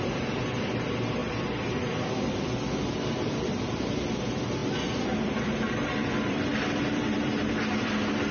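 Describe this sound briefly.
Steady, loud mechanical running noise with a low droning hum from industrial machinery.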